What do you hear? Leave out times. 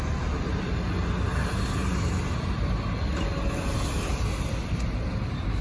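Low, steady car rumble heard from inside the cabin as the car drives slowly.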